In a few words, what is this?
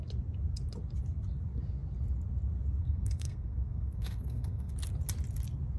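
gravel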